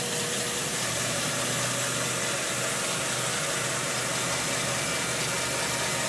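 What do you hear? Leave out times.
Bandsaw running with its blade cutting lengthwise through a moss-covered log, splitting it through the pith: a loud, steady cutting noise over a faint steady hum.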